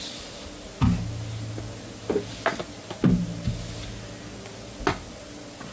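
Handling of a shrink-wrapped trading-card box and a utility knife: a dull thump, a few short knocks and clicks about two to three seconds in, and one sharp click near the end.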